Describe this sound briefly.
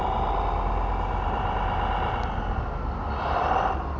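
Radio-controlled scale model dump trucks and wheel loader at work: a whining drone that rises and falls with the throttle.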